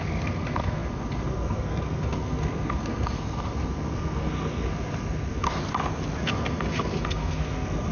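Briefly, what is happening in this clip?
A handball slapped and striking the concrete wall.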